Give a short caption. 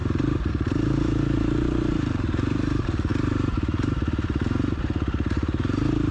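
Engine of an off-road race machine being ridden hard, revving up and down over and over, with frequent short knocks and rattles from the rough trail.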